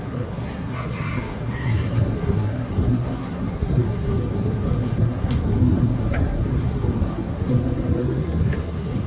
Whitehill, Nova Scotia, Canada
A summer thunder storm passes through rural Pictou County Nova Scotia.
Subd. B, NS, Canada